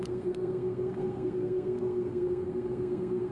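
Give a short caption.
Airbus A330-300 cabin noise while taxiing: jet engines at low thrust, a steady hum over a rumble, heard from inside the cabin by the wing.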